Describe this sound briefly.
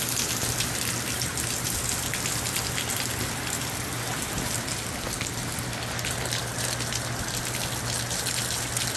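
Moderate rain falling steadily, with many separate drops striking close by and water running. A steady low hum sits underneath.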